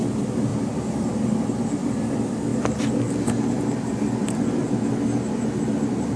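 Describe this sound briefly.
Steady low hum of a running fan.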